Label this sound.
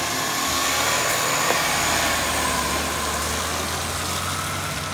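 garbage truck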